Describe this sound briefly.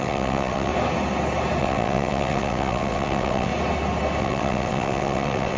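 Oxy-fuel torch burning steadily, a continuous even hiss.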